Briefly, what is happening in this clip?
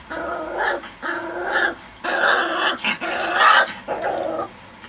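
Four-week-old Caucasian Shepherd puppies growling and yelping in a quick string of short calls.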